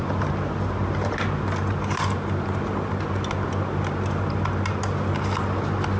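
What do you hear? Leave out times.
Scattered light clicks and taps of plastic toys being handled, a doll and a toy hair dryer.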